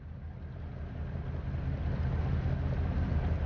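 Boat engine running steadily with a low hum, getting louder throughout.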